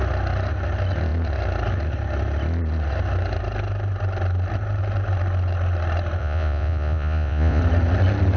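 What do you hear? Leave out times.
Enduro motorcycle engine running under way.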